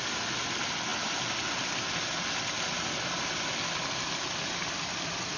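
Many thin jets of water pouring from small holes drilled in a PVC return line into a hydroponic reservoir, splashing into the foaming surface in a steady rush. This is the waterfall method of aerating the nutrient solution.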